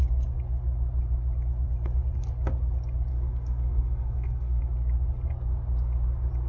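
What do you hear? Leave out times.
Prairie dog gnawing and chewing on a nut held in its paws: small irregular crunching clicks, over a steady low hum.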